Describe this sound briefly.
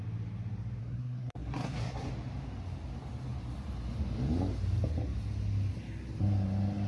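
Cars driving past on a road with engines revving.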